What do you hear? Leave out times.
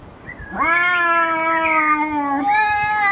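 Two tabby cats in a standoff, yowling at each other in long, drawn-out, wavering calls.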